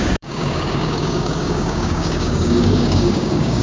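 Ashok Leyland tipper truck's diesel engine running with road noise as the truck drives, a steady rumble. The sound drops out for an instant about half a second in.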